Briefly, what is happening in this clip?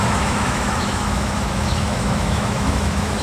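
Steady outdoor background noise with a low hum, and a few faint, short high chirps scattered through it.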